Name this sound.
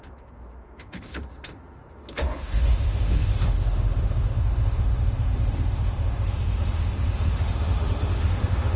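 truck engine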